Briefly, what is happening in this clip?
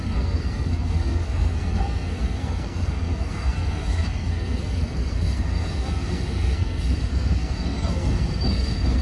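A train rolling past with a steady, heavy rumble.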